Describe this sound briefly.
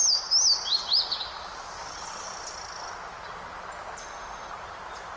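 Birdsong ambience: a steady soft hiss that fades in.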